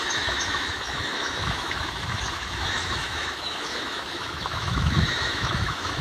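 Steady rush of running water from a nearby stream, with a swell of low wind rumble on the microphone about five seconds in.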